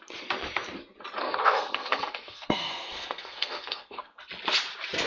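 Hook-and-loop straps of a plastic back brace being torn open in several crackling rips, with knocks and scraping as the rigid front shell is lifted away from the body.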